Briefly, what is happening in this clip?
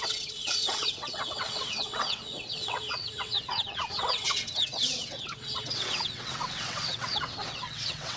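A flock of chickens clucking and calling, many short high-pitched calls overlapping without pause.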